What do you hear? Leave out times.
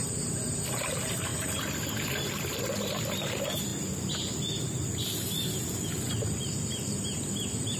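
Water trickling and splashing in a shallow rocky stream as a cooking pot and a small plastic scoop are dipped, filled and poured, with light clinks and two sharper knocks of the pot. A steady high whine sounds above it.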